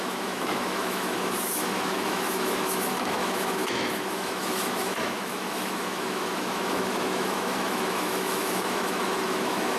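A few short knocks and rubs as a metal reinforcing piece is handled and pressed up against the inside of a car's roof, over a steady hum.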